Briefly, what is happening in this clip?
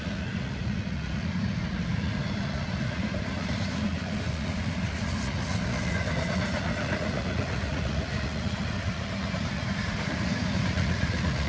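Freight train of double-stack container well cars rolling past: a steady rumble of steel wheels on the rails.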